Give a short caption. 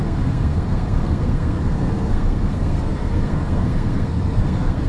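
Steady cabin noise inside a Boeing 787-8 airliner: an even, low rumble of the engines and airflow that holds level throughout.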